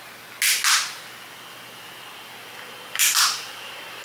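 Plastic mode button on a small handheld personal fan clicked twice in quick press-and-release pairs, once about half a second in and again near the end, as the fan's modes are switched.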